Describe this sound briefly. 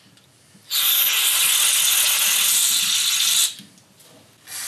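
Aerosol carburetor cleaner spraying through a thin extension straw into the ports of a Yamaha golf-cart carburetor, in four hissing bursts separated by short pauses.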